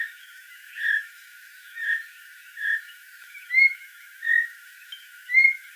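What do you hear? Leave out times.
A wild animal calling.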